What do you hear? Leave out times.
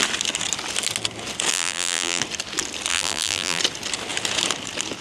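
Crinkly material being handled and crumpled, with a few sharp clicks and snaps scattered through it.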